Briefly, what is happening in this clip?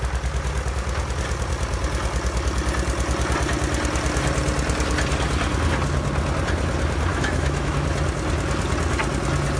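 Small stationary engine running steadily with a rapid, even beat, driving a 1937 Parker roller pan mixer.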